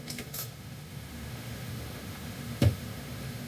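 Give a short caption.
Oyster-sauce broth with carrot and wood ear mushroom bubbling in a wok as it comes to the boil, over a steady low rumble. A wooden spatula knocks against the pan several times as it stirs.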